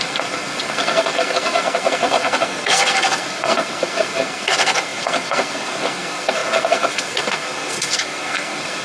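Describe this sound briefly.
Rubber brayer rolled through tacky black printing ink over an ink slab and a carved oak woodblock.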